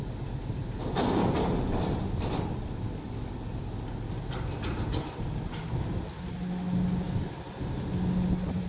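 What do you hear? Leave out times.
Heavy diesel engines running, with sharp metal clanks.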